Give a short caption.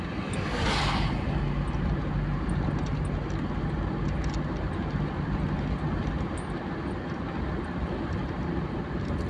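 Steady engine and road-tyre noise heard from inside a moving car, with a low steady hum.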